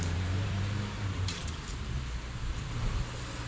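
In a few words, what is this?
car traffic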